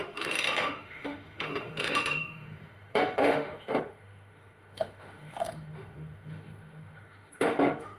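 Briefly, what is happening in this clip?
Metal spoon stirring and scraping in an aluminium pot of milk and vermicelli, with repeated clinks and scrapes against the pot's sides and bottom.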